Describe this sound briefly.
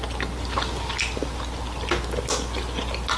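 Close-up mouth noises of someone sucking the marrow out of a pork bone.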